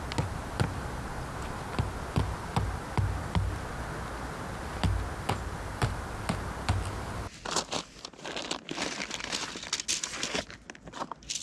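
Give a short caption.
Metal tent peg and steel corner ring clinking in quick sharp clicks over a steady hiss.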